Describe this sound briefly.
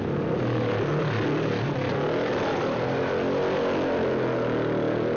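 Racing motorcycle engine running hard at high revs, its note rising and falling without a break.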